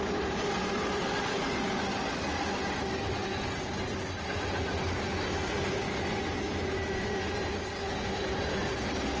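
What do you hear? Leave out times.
Freight train cars of a mixed manifest (tank cars, covered hoppers, boxcars) rolling past close by: the loud, steady noise of steel wheels running over the rails.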